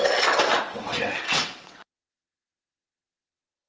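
Small metal hand tools clicking and scraping on the end of a copper refrigerant pipe as it is prepared for flaring. The sound cuts off abruptly about two seconds in.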